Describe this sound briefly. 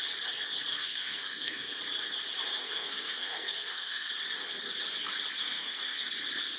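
Steady, high-pitched chorus of insects trilling without a break.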